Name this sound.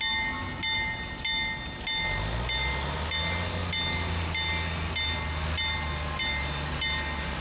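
railroad bell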